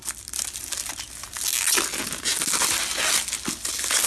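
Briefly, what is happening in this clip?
Plastic shrink-wrap being torn and peeled off a cardboard board game box, crinkling and crackling.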